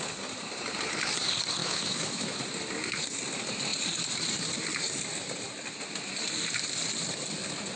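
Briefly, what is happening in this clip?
Four HO slot cars lapping an oval track at about half throttle: the buzz of their small electric motors and the rattle of the cars in the plastic track slots, swelling and fading as cars pass close by.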